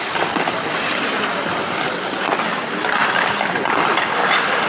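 Ice hockey skate blades scraping across the ice, with scattered sharp clacks of sticks striking the puck, the loudest just after the start.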